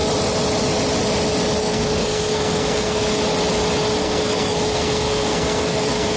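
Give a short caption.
Hardi Neptun OP 35 air-blast sprayer's fan running at a steady speed: an even rushing of air with a constant hum.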